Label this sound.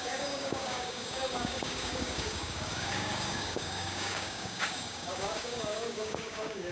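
footsteps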